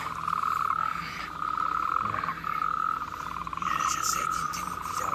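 Frogs trilling at night: rapid pulsed trills at one steady pitch, each about half a second long, repeating about once a second.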